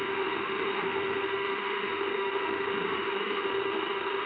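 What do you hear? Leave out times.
Metal lathe running with a straight knurling wheel rolling against the spinning, oiled workpiece to form a knurl.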